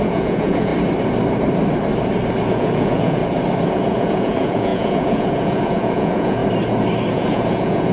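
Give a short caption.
LRT Line 2 train running along the track, heard from inside the passenger car: a steady noise of wheels on rail, with a steady hum running through it.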